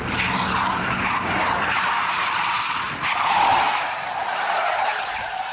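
Car tyres skidding as a sedan slides sideways in a drift, a rushing screech that swells and eases, loudest a little past halfway.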